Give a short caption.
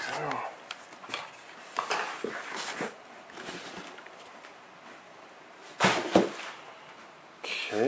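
Crumpled newspaper packing rustling and crinkling in irregular bursts as it is pulled out of a cardboard shipping box, with the box being handled.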